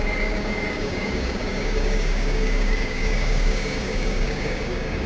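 A loud, steady low rumble with faint held tones above it.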